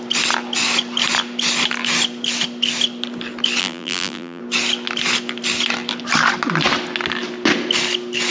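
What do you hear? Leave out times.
Rust-Oleum aerosol spray-paint can spraying in many short hissing bursts, one after another, as paint is dusted onto a metal bracket.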